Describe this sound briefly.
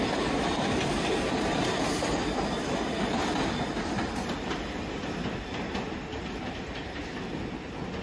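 New York City subway train pulling out, its traction motors giving a rising whine as it gathers speed, with the rumble and clack of wheels on the rails.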